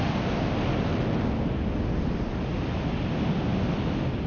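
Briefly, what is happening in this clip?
Loud, steady wind noise across a wingsuit flyer's camera microphone during flight, heaviest in the low end.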